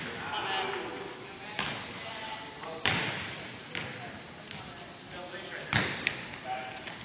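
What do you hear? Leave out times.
Volleyballs being struck and bouncing on a hardwood gym floor: about eight or nine sharp slaps and thuds at irregular intervals, each echoing in the large hall, with faint voices underneath.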